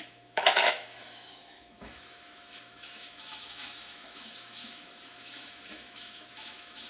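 A brief loud clatter, then a kitchen faucet starts running about two seconds in and keeps running steadily into a plastic pitcher, filling it with water for Kool-Aid.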